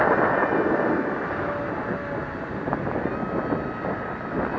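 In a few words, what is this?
wind noise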